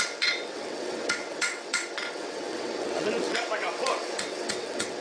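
Hand hammer striking red-hot steel on an anvil, each blow with a short metallic ring. There are a few spaced blows in the first two seconds, then a quicker run of lighter strikes near the end. The smith is bending the pickaroon's spike into its upward sweep.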